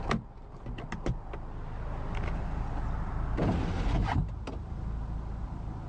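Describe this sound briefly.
2007 Volkswagen Beetle Convertible's power-operated soft top running through its cycle.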